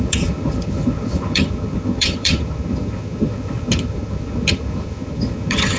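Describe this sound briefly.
Close handling of paper and cardboard packaging: rustling as small boxes are closed and a cardboard box's flaps are folded open, with scattered sharp clicks and taps, a few of them loud.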